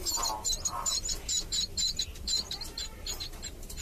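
Myna nestlings giving rapid, high-pitched begging calls, many short chirps in quick succession, the sign of hungry chicks asking to be fed. The calls thin out near the end.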